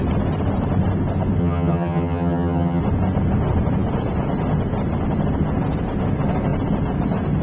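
Steady cabin noise of a car cruising on a freeway: a low, even rumble of engine and tyres on the road, with some wind noise.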